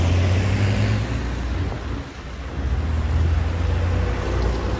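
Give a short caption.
Farm tractors driving past one after another in a procession, their diesel engines running with a low drone. The engine and tyre noise swells as each tractor comes close and fades as it goes by.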